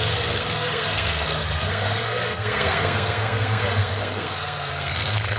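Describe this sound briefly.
Engines of demolition derby pickup trucks running steadily, with a deep low rumble.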